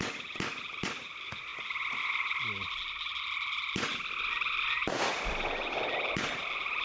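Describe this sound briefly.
A 500 g multi-shot fireworks cake firing shot after shot.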